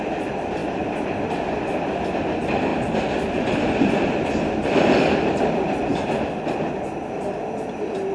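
R68 subway car running at speed, a steady rumble with regular clicking of the wheels over the rails; the noise swells louder about four and a half seconds in.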